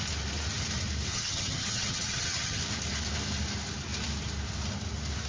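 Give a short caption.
Dosa sizzling steadily on a hot tawa after being flipped.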